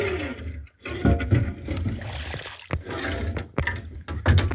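Rowing sounds from a small wooden sailboat: oars working in their oarlocks and in the water, with several sharp knocks in the second half.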